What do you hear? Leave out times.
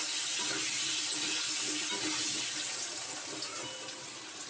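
Potato chunks sizzling in hot oil in a metal kadai, with a steady hiss.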